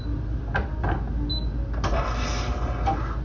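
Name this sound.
coffee grinder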